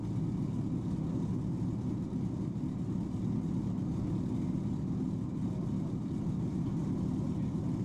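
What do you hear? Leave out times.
The Avro Lancaster's Packard-built Rolls-Royce Merlin V12 piston engines running together, a loud steady drone heard from inside the fuselage.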